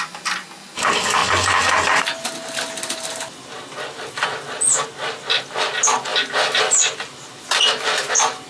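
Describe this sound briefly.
Light metallic clicks and clinks from a homemade knurling attachment being adjusted on a brass rod in a lathe.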